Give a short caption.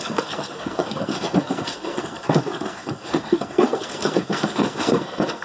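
A litter of Rottweiler puppies scrambling over one another on wooden boards, their claws and paws making quick, irregular clicking and scrabbling taps as they jump for a toy.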